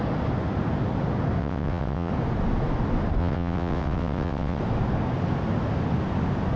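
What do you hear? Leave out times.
Steady rushing roar of heavy ocean surf breaking, mixed with wind buffeting the microphone, with a few soft bumps.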